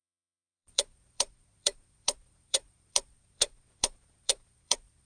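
A clock ticking steadily, a little over two ticks a second, starting about a second in over a faint low hum.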